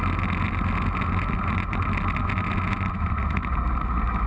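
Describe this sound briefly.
Four-wheeler (ATV) engine running steadily under way, a loud continuous drone.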